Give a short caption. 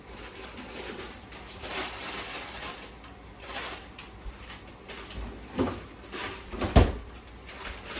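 Teriyaki sauce simmering around steaks in a skillet: soft bubbling and sizzling with many small pops.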